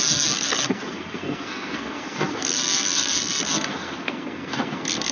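Boat motor running steadily at trolling speed, with wind rumbling on the microphone. Two bursts of hiss, about a second each, come at the start and in the middle.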